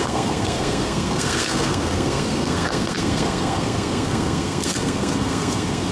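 Small hand trowel digging into loose soil: a few short gritty scrapes and crunches, one about one and a half seconds in, two sharp ones near three seconds and another near five seconds, over a steady low background noise.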